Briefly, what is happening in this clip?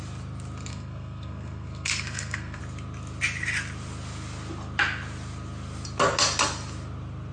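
Eggs cracked against the rim of a stainless steel mixing bowl.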